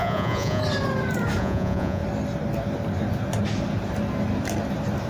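An animal's drawn-out call, sliding slowly down in pitch for about two seconds near the start, over a steady low hum. A couple of sharp clicks come near the end.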